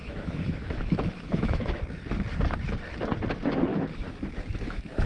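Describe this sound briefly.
Wind buffeting the microphone of a mountain bike's on-board camera during a fast descent, with rumble and knocks from the tyres and bike over a rocky dirt trail.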